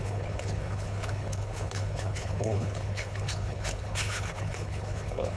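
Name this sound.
cardboard box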